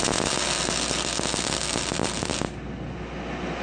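MIG welding arc crackling as a bead is run along a joint on a wrought iron handrail, cutting off suddenly about two-thirds of the way through when the trigger is released.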